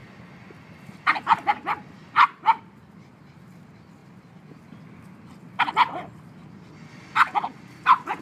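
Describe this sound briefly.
Pugs barking.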